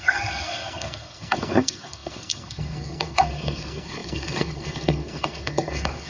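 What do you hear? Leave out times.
Glass jars knocking and clinking as they are handled and set into a pot of water, with some splashing between the knocks.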